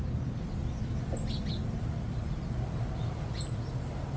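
Steady low background hum with two short, faint, high bird chirps, one about one and a half seconds in and one about three and a half seconds in.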